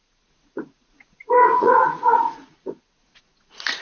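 A brief, high-pitched whine-like vocal sound lasting just over a second, with faint clicks shortly before and after it.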